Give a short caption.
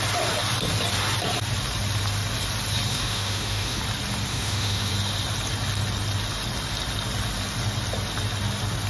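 Chopped aromatics sizzling in hot oil in a wok while a metal spatula stirs and scrapes them.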